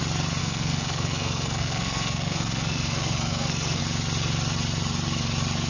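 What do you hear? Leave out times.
Tielbürger walk-behind weed brush running: its small petrol engine drones steadily while the spinning wire brush scrapes over concrete paving joints, a harsh scratching over the engine note.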